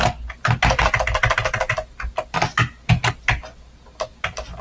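Computer keyboard typing: a run of irregular keystroke clicks, quick and close together at first, then sparser after about two seconds.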